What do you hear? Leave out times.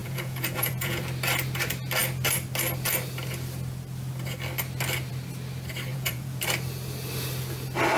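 Small steel parts on a mini lathe headstock spindle clicking and rattling in short bursts as the gears and collar on the spindle end are handled and turned by hand.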